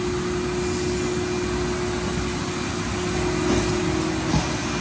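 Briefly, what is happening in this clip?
Blow-fill-seal packaging machine running: a steady mechanical hum with a held tone, broken a few times by sharp clicks and short hisses.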